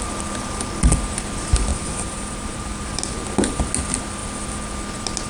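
A few faint, scattered clicks of computer keyboard keys over near-silent room tone, the strongest about a second in and again after about three and a half seconds.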